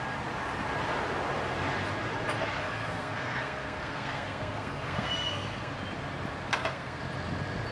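Diesel engine of the SPMW 8000 rail crane running steadily, with a couple of sharp metallic clicks, one near two and a half seconds in and another near six and a half seconds in.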